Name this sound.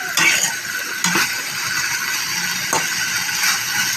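stir-frying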